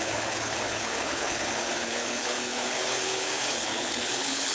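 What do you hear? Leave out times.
Turbocharged diesel pulling tractor under full load on a pull.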